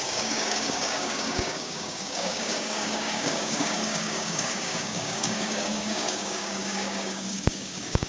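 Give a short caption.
Graham Farish N gauge LNER Class B1 model steam locomotive running along the track.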